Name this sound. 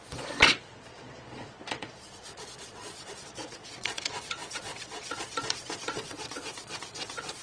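pencil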